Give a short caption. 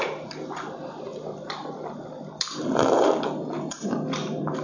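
Close-miked eating sounds: chewing and mouth noises.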